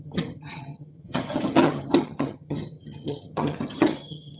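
Dry-roasted whole spices rattling and rustling as they are tipped and scraped from a steel plate into a stainless-steel mixer-grinder jar, with light clinks of steel on steel in irregular bursts. Another clatter near the end as the jar is set onto the grinder base.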